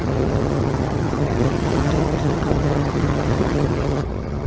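Gusty wind buffeting the microphone, a loud, deep rumble that eases abruptly near the end.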